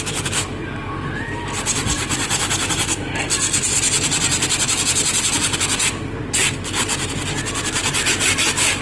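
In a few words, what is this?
scrubbing sponge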